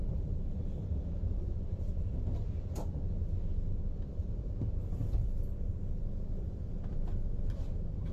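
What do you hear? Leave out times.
Steady low rumble of a moving train heard from on board, its wheels running on the rails, with a few sharp clicks and knocks.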